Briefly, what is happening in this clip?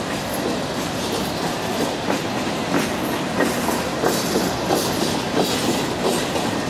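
CSX coal hopper cars rolling past on steel wheels: a steady rumble and clatter of wheels over the rail, with a faint thin high tone.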